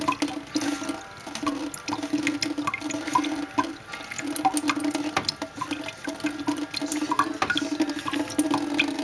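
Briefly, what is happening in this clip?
Thin stream of tap water trickling into a stainless steel kitchen sink, with a steady hum under it and many small irregular drips and ticks as a Maine Coon cat laps at the stream.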